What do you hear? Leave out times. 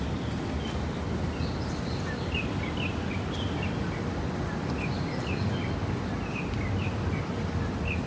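Birds chirping outdoors: many short, high calls come in quick clusters throughout.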